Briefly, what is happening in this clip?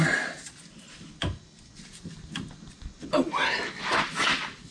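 Scattered knocks, clicks and scrapes of hands and tools fitting a leaf-spring shackle and bushing on a van's rear suspension.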